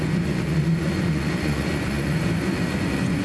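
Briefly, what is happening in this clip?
Steady cabin hum inside a Boeing 787-9 airliner with several fixed tones.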